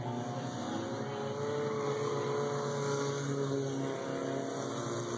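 Several race car engines running as the cars circle the track, their pitches slowly rising and falling.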